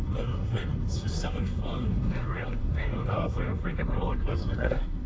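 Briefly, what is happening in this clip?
BMW M2 Competition's twin-turbo straight-six pulling in fifth gear, heard from inside the cabin.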